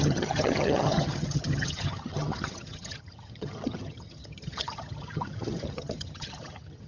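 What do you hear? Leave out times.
Sea water lapping and slapping against the hull and outrigger of a small outrigger boat drifting at sea. It comes in irregular, uneven surges.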